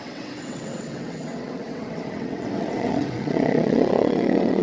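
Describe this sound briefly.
A motor vehicle's engine approaching, growing steadily louder.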